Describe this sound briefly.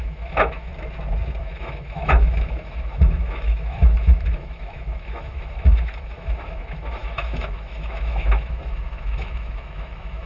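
4x4 driving over desert sand dunes, heard from a camera mounted on its roof: a steady low rumble.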